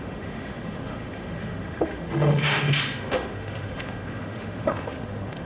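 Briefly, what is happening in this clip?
Wooden loom being worked, heard from a projected film over a hall's speakers.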